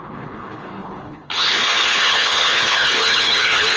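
Angle grinder grinding down a weld on a steel plough disc, starting suddenly about one and a half seconds in after a quiet start: a loud, steady grinding noise with a whine that drifts slightly lower.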